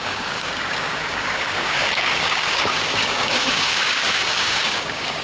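Sea water washing and surging: a rush of noise that swells over the middle seconds, peaks about three and a half seconds in, and falls back soon after.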